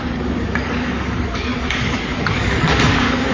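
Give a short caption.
Ice hockey game sound in a rink.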